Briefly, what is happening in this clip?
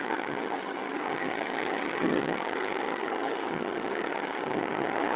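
Steady outdoor background noise: wind on the microphone over a low, steady engine hum.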